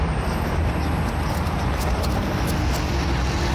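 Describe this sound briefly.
Street traffic noise: a steady low rumble of car engines and tyres on the road.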